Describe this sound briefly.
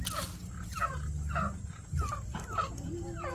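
Young pets crying.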